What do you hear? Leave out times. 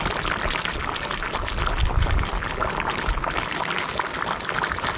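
Stew bubbling in a pot over an open wood fire: a steady hiss with frequent small pops and crackles.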